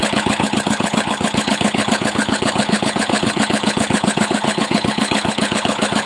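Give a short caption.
Small single-cylinder air-cooled diesel engine running at a steady speed, its firing beats coming evenly with no surging.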